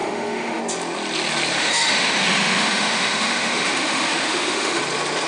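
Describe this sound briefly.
Filamatic DAB-A-32-2 air-operated liquid filling machine running a fill cycle.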